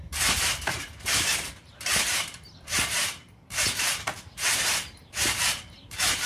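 Someone bouncing repeatedly on a garden trampoline, with a rhythmic whooshing rustle on each bounce, about eight in a row, a little more than one a second.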